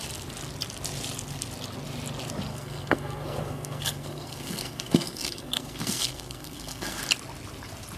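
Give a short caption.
Wet chewing and lip-smacking from people eating roast duck, with many scattered small clicks and knocks over a low steady hum.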